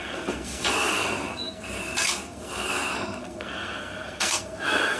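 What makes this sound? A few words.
clicks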